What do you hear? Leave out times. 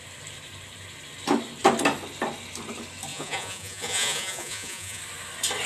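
Raw chicken pieces sizzling in hot oil in a stainless steel pressure cooker as they are stirred in.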